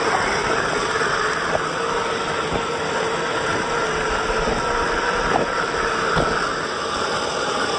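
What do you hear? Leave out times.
Brushed electric motor and gear train of a 1:10 scale Axial SCX10 II RC crawler whining steadily as it crawls over loose rocks, its pitch wavering a little with the throttle. Scattered clicks come from stones under the tyres.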